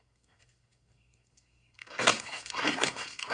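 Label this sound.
dog splashing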